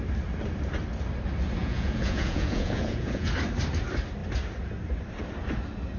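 Freight train cars rolling past close by: a steady low rumble with irregular clicks and clanks of wheels over the rail joints.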